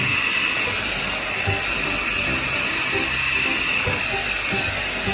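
Aerosol hairspray can hissing steadily as it sprays onto hair.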